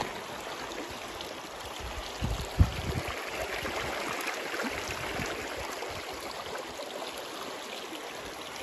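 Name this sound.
river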